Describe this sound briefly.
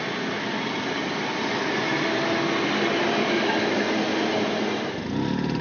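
A tram running on its rails with a steady rumbling clatter.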